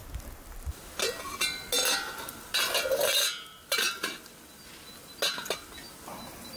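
Clinks and knocks of an enamel kettle lid and a glass of tea being handled and set down on it. About ten sharp strikes, the loudest cluster about three seconds in.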